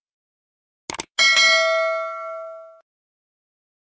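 Two short clicks, then a bell-like ding with several ringing tones. It comes about one and a half seconds in and fades away over the next second and a half.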